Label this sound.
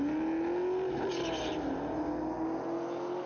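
car engine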